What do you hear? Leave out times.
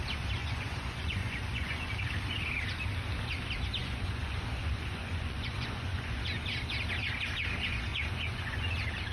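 A flock of purple martins chirping and chattering in several bouts of rapid calls, over a steady low background hiss.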